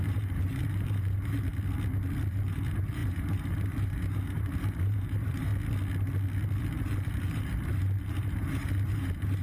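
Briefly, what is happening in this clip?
Steady, loud low rumble of wind and road vibration picked up by a seat-mounted GoPro on a moving bicycle.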